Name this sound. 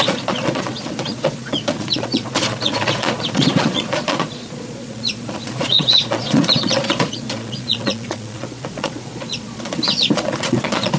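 chick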